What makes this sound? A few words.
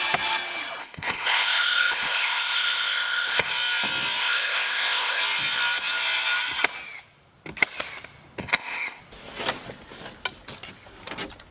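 nail gun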